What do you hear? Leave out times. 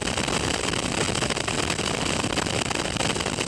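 Onboard sound of a Caterham Academy race car at racing speed: the engine running hard under heavy wind rush on the microphone.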